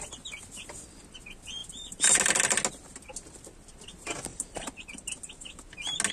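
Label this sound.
chick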